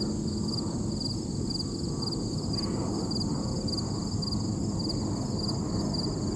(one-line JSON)
{"title": "Queeny Park, Town and Country, Missouri, USA - Emergency Locator 25", "date": "2022-08-19 19:28:00", "description": "Recording from emergency locator 25", "latitude": "38.62", "longitude": "-90.49", "altitude": "195", "timezone": "America/Chicago"}